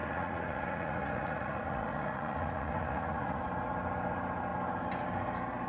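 A moored RoRo ferry's engines running at idle: a steady, even hum with low tones and a broad rushing noise above it, unchanging throughout.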